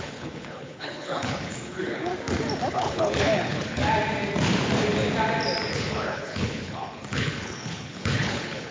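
Basketball dribbling and bouncing on a hardwood gym floor, with short sneaker squeaks and indistinct shouting voices that grow louder about two and a half seconds in, all echoing in a large gym.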